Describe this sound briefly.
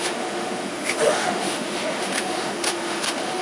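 Scissors cutting through landscaping weed-block fabric.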